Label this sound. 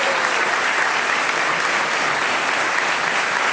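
applause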